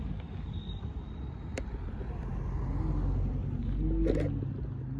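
Cars driving slowly past at low speed, their engines running. Near the end a McLaren sports car's engine grows louder as it comes closer, with a short crackle about four seconds in.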